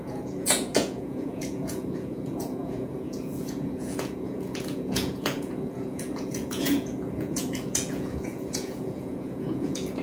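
Close-miked mouth eating sounds: chewing, wet lip smacks and crunches while eating rice and prawn curry by hand, with scattered sharp clicks, the loudest a pair about half a second in. A steady low hum runs underneath.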